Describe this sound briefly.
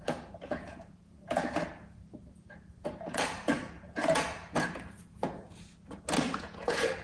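Plastic toy garbage truck and toy bins handled by hand: a run of short plastic clacks and knocks.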